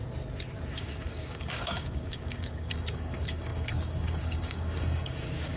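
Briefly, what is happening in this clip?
People eating with their hands: soft chewing and mouth smacks.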